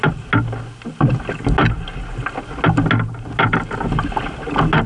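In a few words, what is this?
kayak hull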